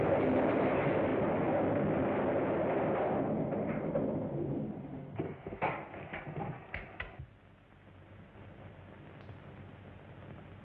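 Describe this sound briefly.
Dynamite blast in a mine tunnel.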